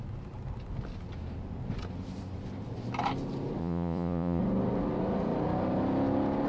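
Dodge Durango R/T's 5.7-litre Hemi V8 accelerating, heard from inside the cabin. The engine note grows louder and climbs in pitch from about halfway through.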